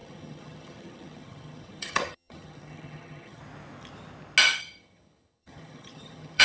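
Three sharp clinks of metal kitchenware on a stainless steel mixing bowl, a couple of seconds apart, each with a short ring, over a low steady hum. The sound cuts out briefly after the first two clinks.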